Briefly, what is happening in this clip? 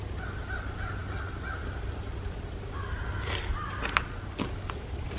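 Wood fire burning faintly, with a few sharp pops and crackles, under a faint steady high note that comes and goes.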